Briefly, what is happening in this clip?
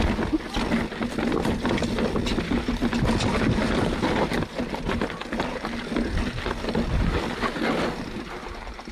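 Wind rumbling on the camera microphone as an enduro mountain bike rides fast down a smooth dirt track.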